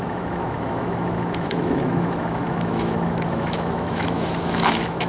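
Steady low hum of a motor vehicle's engine running, with scattered light clicks and rustles, and one sharp snap about four and a half seconds in as a disc golf drive is thrown.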